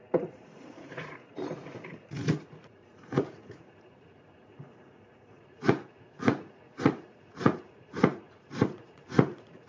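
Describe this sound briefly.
A nakiri knife chopping vegetables on a plastic cutting board, each cut ending in a sharp knock of the blade on the board. Two loud cuts through napa cabbage come first.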